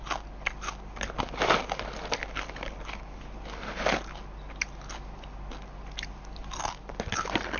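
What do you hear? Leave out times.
A crunchy snack being bitten and chewed, a quick, irregular run of sharp crackling crunches.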